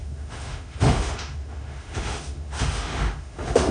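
A paper gift bag and its shiny red wrapping rustling and crinkling as they are picked up and handled, beginning with a sudden bump about a second in.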